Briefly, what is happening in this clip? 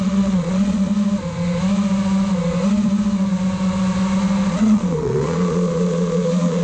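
5-inch FPV quadcopter's motors and propellers buzzing loudly, recorded by the onboard camera, the pitch dipping and rising over and over as the throttle changes.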